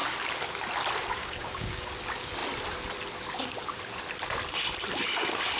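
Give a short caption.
Penguins splashing and paddling as they swim at the surface of a pool.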